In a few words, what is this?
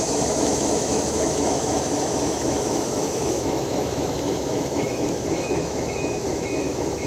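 model train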